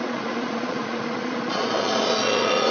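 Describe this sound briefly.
MAG-8200 blade sharpener's electric motor and half-inch grinding wheel running with a steady hum.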